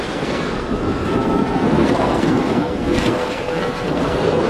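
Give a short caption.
Wind buffeting the microphone over waves washing against the jetty, a steady rushing noise.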